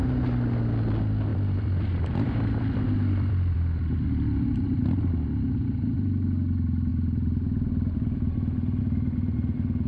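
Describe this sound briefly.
BMW R nineT's air/oil-cooled boxer-twin engine dropping in pitch through a few steps as the bike slows to a stop.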